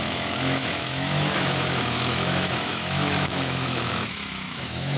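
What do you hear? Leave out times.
Ogawa GX35 four-stroke brush cutter running at cutting speed, its nylon line slashing through tall grass with a steady high whine. The engine speed rises and falls over and over as the throttle is worked, with short ticks from the line striking stems and debris.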